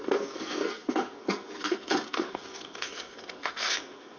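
A run of about a dozen short, irregular clicks and ticks with faint rustling between them.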